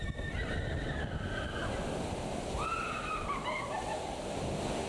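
Rush of water and heavy splashing as a log-flume boat plunges down the drop and hits the water, with spray over the camera. A rider yells about two and a half seconds in.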